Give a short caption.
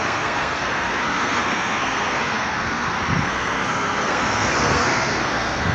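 Steady city road traffic noise: cars driving along a multi-lane road.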